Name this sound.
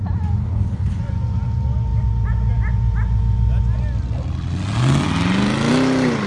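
car engine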